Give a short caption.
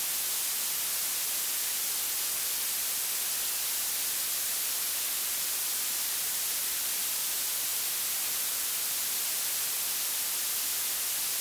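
Loud, steady static hiss like white noise, cutting in suddenly out of dead silence with no speech or room sound under it: an audio fault in the recording or its encoding rather than anything in the room.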